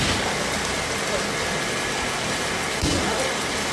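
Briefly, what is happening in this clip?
Boxing gloves punching handheld focus mitts in Muay Thai pad work.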